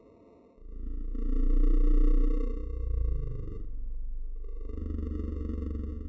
Sound effects > Animals
This just sounds like a dinosaur or something else growling over and over.